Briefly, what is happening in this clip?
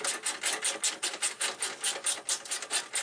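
Hand ratchet wrench clicking steadily and rapidly as it backs out an 8mm bracket bolt.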